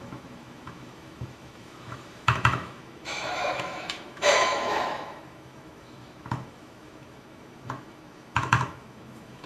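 XDA-profile plastic keycaps being handled and pressed onto mechanical keyboard switches: scattered sharp clicks, with two longer scraping rustles a few seconds in.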